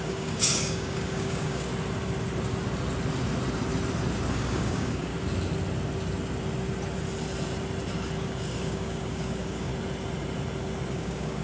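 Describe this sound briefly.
Hyundai dump truck's diesel engine running steadily as the loaded truck moves slowly, a low drone with a constant hum.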